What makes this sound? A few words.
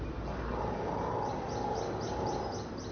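bird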